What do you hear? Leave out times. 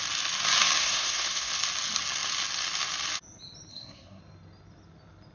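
Food sizzling and frying in a wok.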